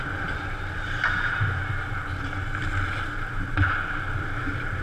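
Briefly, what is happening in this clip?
Ice-rink ambience during a pickup hockey game: a steady arena hum with occasional sharp clacks of sticks and puck.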